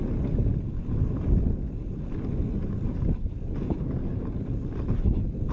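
Wind buffeting the camera microphone over the rumble of a mountain bike's tyres rolling fast on dirt singletrack, with scattered rattles and clicks from the bike.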